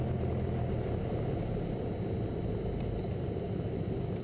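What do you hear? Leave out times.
Cessna 172 Skyhawk's piston engine and propeller running steadily, heard from inside the cabin.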